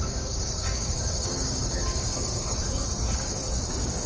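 A steady, high-pitched insect chorus droning without a break, with a low rumble underneath.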